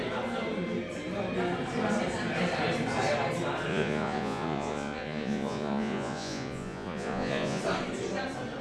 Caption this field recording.
the city, the country & me: june 3, 2010